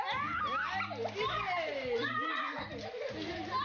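Children shouting and squealing excitedly as they play in an inflatable paddling pool, with water splashing underneath.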